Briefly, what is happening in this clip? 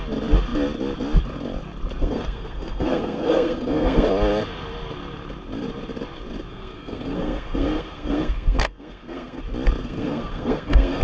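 Dirt bike engine revving up and down over and over, with the clatter and scrape of the bike over rough ground.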